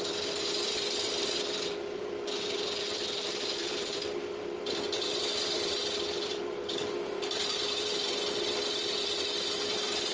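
A wood lathe spinning a bowl while a gouge cuts it: a steady motor hum under a broad hiss of cutting, which drops out briefly three times.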